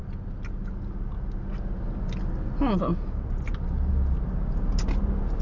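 Close-up eating sounds of fried chicken: short wet clicks and smacks of biting and chewing, with a brief falling 'mm' about two and a half seconds in, over a steady low rumble from the car.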